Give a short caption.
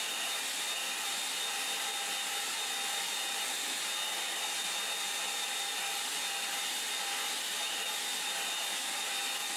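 Handheld hair dryer blowing steadily, drying wet watercolour paint on paper: an even rush of air with a faint steady whine.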